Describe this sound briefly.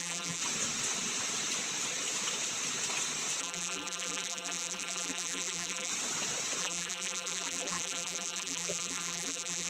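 Steady rain falling at night during a thunderstorm.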